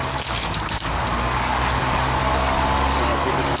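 Aluminium tent pole sections clicking and rattling against each other as a segmented pole is unfolded, mostly in the first second. A steady low engine hum runs underneath.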